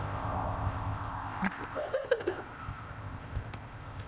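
A Toyota sedan pulling up a concrete driveway with its engine running. The steady low hum stops with a sharp click about one and a half seconds in, and a few sharp clicks come near the end.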